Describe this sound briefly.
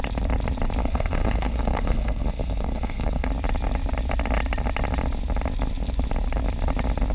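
Steady low rumble of tyre and road noise at highway speed on a rain-wet road, heard from inside the car's cabin, with faint scattered ticks of raindrops on the windshield.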